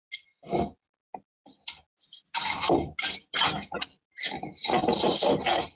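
Hand trowel scraping through and packing semi-dry rapid-set sand-cement screed (ARDEX A 38, mixed to a snowball consistency), heard as a run of irregular gritty scraping strokes, few at first and coming thick and fast from about two and a half seconds in.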